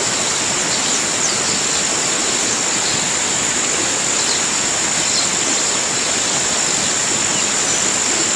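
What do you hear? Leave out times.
Steady rush of a flowing river.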